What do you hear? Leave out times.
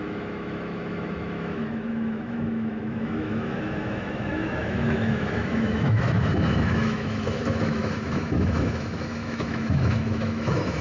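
Bin lorry's engine running steadily.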